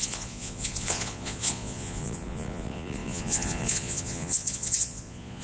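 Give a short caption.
Thin plastic protective wrapper being peeled and slid off a new smartphone, crinkling in irregular small crackles.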